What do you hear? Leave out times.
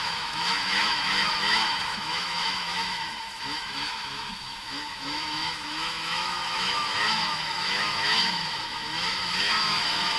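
Snowmobile's 600 two-stroke twin engine under way, its pitch rising and falling over and over as the throttle is worked through turns.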